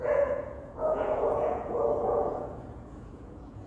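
A dog barking: one short bark, then a longer run of barks from about a second in.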